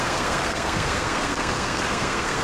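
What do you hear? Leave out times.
A small rocky creek rushing over riffles and little cascades, a steady loud rush of water.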